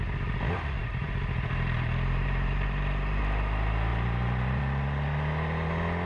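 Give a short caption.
Motorcycle engine under way with steady wind rush. The engine note slowly falls as the bike slows.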